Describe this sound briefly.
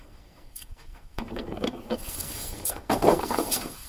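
A Setpower RV45s metal-cased 12-volt fridge being handled, lifted and turned around on its cardboard packaging base.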